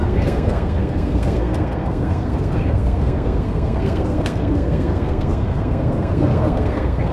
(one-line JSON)
{"title": "neoscenes: The Rocks street fair", "latitude": "-33.86", "longitude": "151.21", "altitude": "22", "timezone": "Australia/NSW"}